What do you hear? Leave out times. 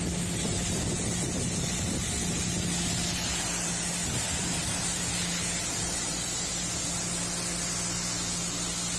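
Pressure washer spraying water onto an air-conditioner's condenser coil: a loud, steady motor hum under the hiss of the spray.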